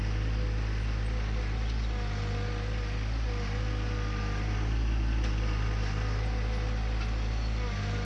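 John Deere 2025R compact tractor's three-cylinder diesel engine running steadily while it drags a rock rake across loose soil.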